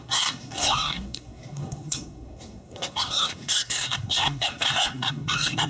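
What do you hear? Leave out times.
Budgerigar chattering to herself: bursts of quick clicks, squeaks and warbling notes with short pauses.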